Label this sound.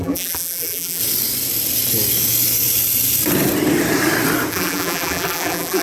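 toy race car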